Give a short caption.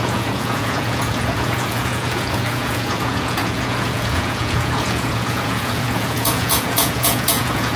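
Chicken karaage deep-frying: hot oil sizzling and bubbling steadily in the fryer, over a low steady hum.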